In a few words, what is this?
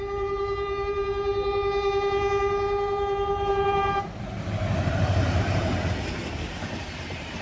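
diesel train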